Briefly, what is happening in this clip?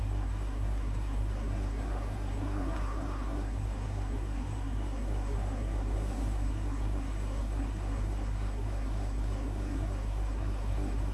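Steady electrical mains hum: a constant low hum with a stack of higher buzzing overtones, unchanging in level.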